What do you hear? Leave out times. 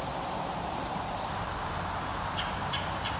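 Crickets and other insects chirping steadily, a high-pitched trill with a repeating chirp, over a faint low background rumble.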